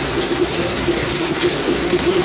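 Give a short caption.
A steady hum holding one constant low tone over a background hiss.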